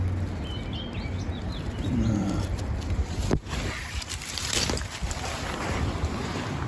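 Camera handling noise among twigs and leaves at a nest: rustling with a sharp knock about three and a half seconds in and a smaller one about a second later. A few faint high bird chirps sound about one and a half seconds in.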